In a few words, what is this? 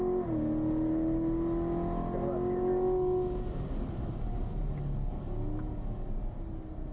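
car engine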